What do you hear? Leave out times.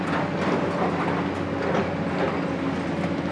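Doosan DX255LC-5 crawler excavator's six-cylinder diesel engine running steadily under hydraulic load, while its grab digs into and lifts demolition rubble with repeated clattering knocks of broken masonry.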